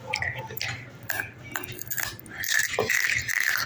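Crunchy chewing of a rolled tortilla chip (Doritos Dinamita), a series of short crackly crunches that bunch into a denser, louder run of crunching near the end.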